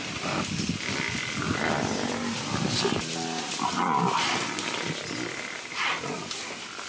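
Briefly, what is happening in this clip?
Lionesses growling and snarling in several short bouts as they attack a buffalo calf.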